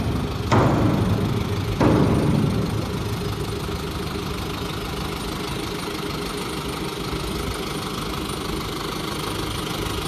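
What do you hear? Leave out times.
Engine of a CNJ light truck pulling a tanker semi-trailer, running steadily at low revs.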